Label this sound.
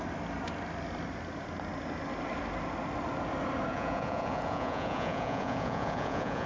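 lift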